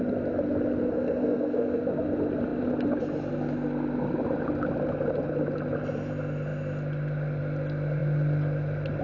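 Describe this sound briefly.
Steady machinery drone heard underwater, a hum of several held tones.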